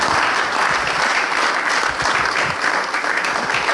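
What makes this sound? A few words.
applause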